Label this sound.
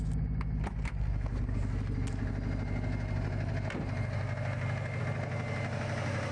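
car engine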